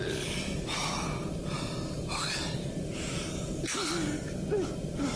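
A man gasping and breathing hard in distress, with several sharp breaths a second or so apart and a brief whimpering sob about three and a half seconds in.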